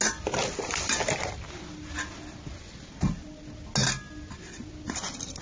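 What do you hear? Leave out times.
Handling of a selfie stick's plastic-and-metal phone-holder clamp as it is fitted onto the stick: a series of sharp clicks and clinks of small hard parts.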